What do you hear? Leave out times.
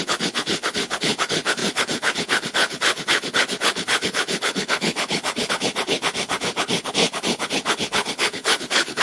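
Breath of fire, the Kundalini yoga breathing exercise.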